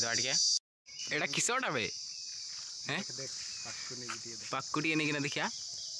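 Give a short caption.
A steady, high-pitched drone of insects in the trees, under a man's voice talking in bursts.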